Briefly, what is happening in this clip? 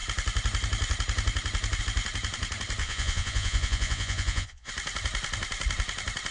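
G&G CM15 airsoft electric gun firing full auto.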